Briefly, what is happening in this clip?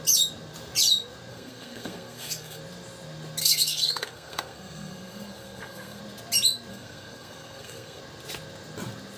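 Stick (arc) welding on a steel mesh grid.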